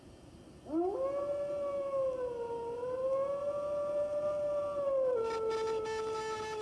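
A wolf howl: one long call that swoops up about a second in, holds with a slight waver, then steps down in pitch near the end and carries on.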